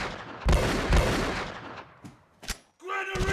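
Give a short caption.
Movie-style gunshot effects.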